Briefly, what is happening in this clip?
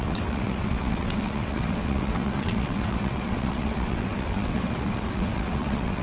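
Sharp metal clicks and taps from a long pry bar worked against a seized rear drum-brake adjuster and wheel cylinder on a truck.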